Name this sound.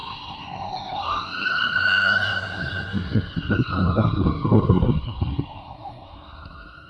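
siren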